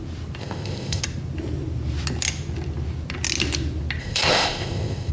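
Scattered faint metal clicks and clinks of a torque wrench with a deep-well socket and a combination wrench being worked on the gear motor's cover nuts, being tightened toward 10 foot-pounds; one sharper, louder click comes about four and a half seconds in.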